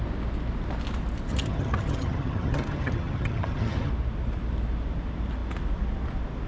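Steady low background rumble with scattered light clicks and ticks.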